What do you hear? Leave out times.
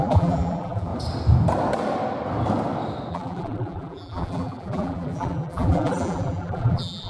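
Squash57 (racketball) rally in a squash court.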